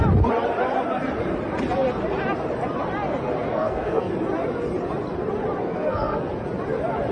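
Audience members talking and calling out over one another in a large hall, a dense, agitated crowd babble. A low thump about half a second in.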